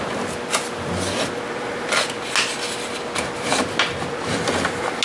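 A sheet of paper is slid and rubbed between a 3D printer's nozzle and bed, rustling and scraping, with about four sharp ticks spread through it. The paper is dragging hard under the nozzle while the nozzle-to-bed gap is set.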